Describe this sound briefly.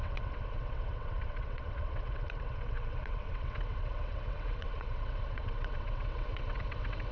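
Motor scooter engine idling steadily while the bike stands still, with scattered light ticks.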